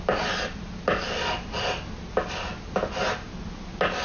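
Paint pen nib tapping down and scratching across a laminate drawer front in about five short, faint strokes, roughly one a second.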